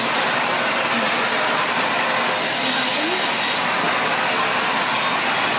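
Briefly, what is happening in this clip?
Stick vacuum cleaner running steadily, a continuous whooshing hiss, with its suction nozzle being moved over a cat's fur.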